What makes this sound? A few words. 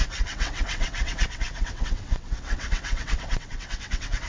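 paintbrush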